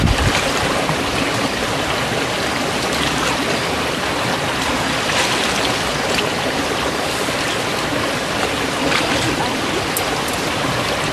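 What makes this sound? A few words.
rustling grass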